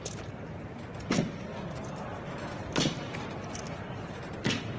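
Sharp knocks repeating evenly, about one every second and a half, over a steady background hum.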